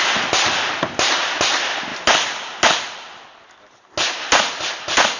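Pistol fired in a string of about nine shots: six quick shots roughly half a second apart, a pause of over a second, then three more. Each crack trails off in a short echo.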